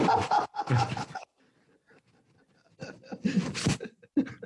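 A person's voice in two short bursts, with no words made out: one at the start lasting about a second and a half, and another from about two and a half seconds in to the end.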